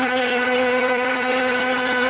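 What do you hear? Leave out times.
Multi-spindle CNC wood router with a rotary axis, its spindles running with a steady high whine as the cutters carve spinning wooden balusters.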